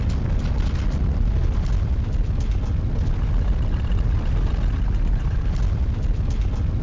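Loud, continuous low rumble of earthquake shaking, with scattered sharp clicks.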